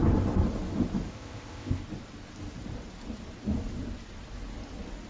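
Rain falling steadily with thunder rumbling, loudest just after the start, with further rolls about two seconds in and near four seconds.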